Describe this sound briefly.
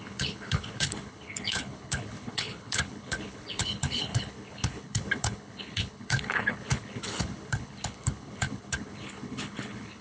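A stone pestle knocking and crushing crisp fried lentil dumplings (bori) on a stone grinding slab.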